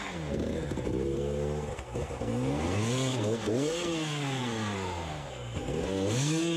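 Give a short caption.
300cc two-stroke enduro motorcycle engine revving.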